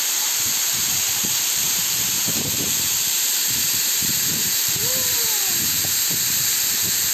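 Waterfall: a thin stream of water falls down a rock face and splashes into a pool with a steady, even hiss of falling water and spray.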